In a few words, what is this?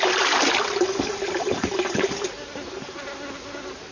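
rooster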